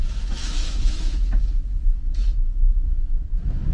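Steady low rumble of the ferry Shimanto's engines running under way. About half a second in there is a fabric swish as a bed curtain is drawn aside, and a shorter swish follows about two and a half seconds in.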